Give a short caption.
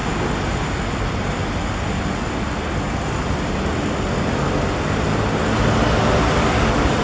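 An airplane passing overhead.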